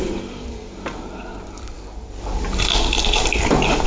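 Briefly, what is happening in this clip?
Close-up eating sounds: biting into and chewing fried chicken, with wet lip-smacking and small clicks, and a couple of louder bites.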